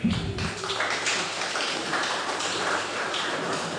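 Light, scattered applause from a seated audience in a hall, starting about a second in and thinning out near the end, after a low thump just at the start.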